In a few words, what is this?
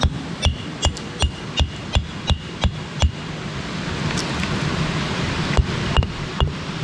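rock hammer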